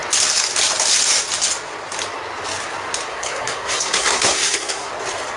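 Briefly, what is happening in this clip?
Knife cutting ladyfinger biscuits on a plastic cutting board.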